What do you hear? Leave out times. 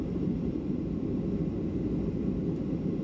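Steady cabin noise inside a Boeing 737-500 in its climb after takeoff: its CFM56 jet engines running with the rush of air over the fuselage.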